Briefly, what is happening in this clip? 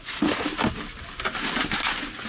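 Packaging being unwrapped and handled: irregular crinkling, rustling and sharp crackles and taps of wrapping and box material as a mystery box is unpacked.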